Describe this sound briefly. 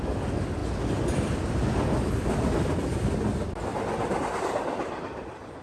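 A train passing close by, its cars rolling loudly along the rails, the noise swelling and easing as it goes.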